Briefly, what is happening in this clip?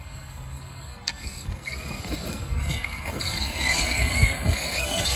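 Arrma Big Rock 3S RC monster truck's brushless electric motor whining as it is driven, the pitch rising and falling with the throttle, over a low rumble of tyres and drivetrain.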